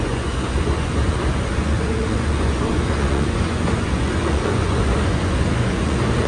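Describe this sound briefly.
Steady, even hiss and rumble of a New York City Subway E train standing at the platform with its doors open.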